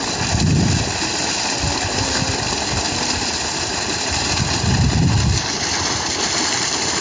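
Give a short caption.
Water gushing from the discharge pipe of a surface pump driven by a 3 HP permanent-magnet DC motor, with the steady hum of the motor and pump running.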